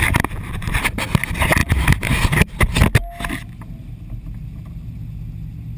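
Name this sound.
engine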